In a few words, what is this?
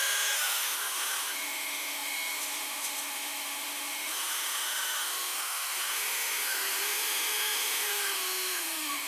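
crane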